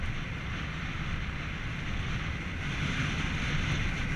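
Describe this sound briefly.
Rushing wind buffeting a handlebar-mounted action camera's microphone during a fast bicycle descent at around 70 km/h, growing steadily louder as the speed builds.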